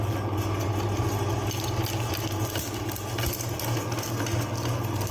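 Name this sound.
meat grinder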